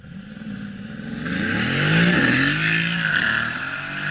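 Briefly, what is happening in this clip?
Mercedes-AMG GT sports car drifting.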